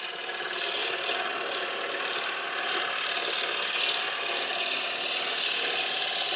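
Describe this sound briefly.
Hurricane carbide finishing cutter shaving the outside of a bowl blank spinning on a Robust American Beauty wood lathe, a light final finishing pass: a steady hiss of cutting.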